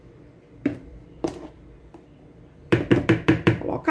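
A spoon knocked against the rim of a stand mixer's bowl to shake off cocoa powder. There are two single knocks about half a second apart, then a quick run of about eight knocks near the end.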